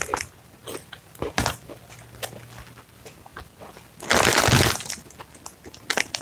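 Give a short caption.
Crunchy chewing of a Cheetos jalapeño puff wheel, mixed with the crinkle of a chip bag being handled. It comes in short bursts.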